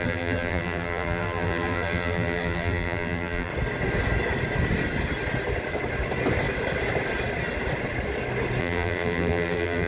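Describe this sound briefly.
Long passenger train of stainless-steel carriages rolling past close by: steady wheel-on-rail rumble and clatter.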